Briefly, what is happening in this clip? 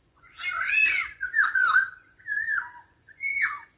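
Black-naped orioles (kepodang) calling in three bouts of short, harsh calls, each call a note that drops in pitch.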